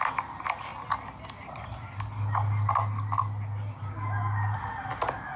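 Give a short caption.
A person gulping water from a drinking glass: a run of short, irregular swallowing clicks in three clusters.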